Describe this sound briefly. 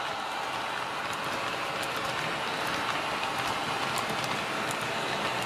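Wheels of H0 model hopper wagons rolling along the track close by: a steady rushing rattle with scattered sharp clicks as the wheels cross the rail joints.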